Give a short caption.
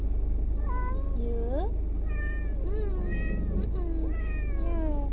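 Domestic cat meowing over and over, about a dozen drawn-out meows, most falling in pitch: the distressed protest of a cat that hates car rides. A steady low rumble of the moving car runs underneath.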